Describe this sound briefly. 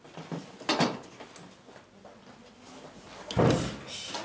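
Knocking, scraping and rustling from hands working inside a cupboard.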